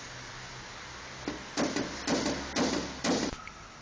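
A light tap, then four sharp hammer taps about half a second apart on a car's sheet-metal body panel: paintless dent repair, tapping the dented metal back into shape.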